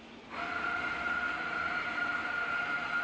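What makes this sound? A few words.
printer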